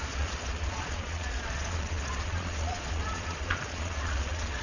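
Chopped onions, tomatoes and chillies sizzling in hot oil in a kadai: a steady hiss with scattered small crackles and pops, over a low steady hum.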